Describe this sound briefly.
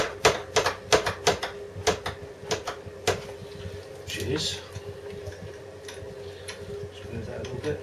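Rieju 125 front brake lever being pumped to push a piston out of the loose front caliper.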